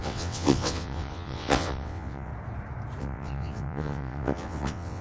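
A few short knocks and clatters of hard objects being handled and set down, the sharpest about a second and two seconds in, over a steady low hum.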